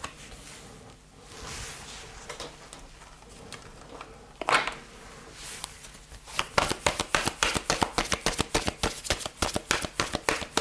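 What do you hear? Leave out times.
A deck of angel oracle cards being shuffled by hand: quick runs of card flicks and slaps, broken by short pauses.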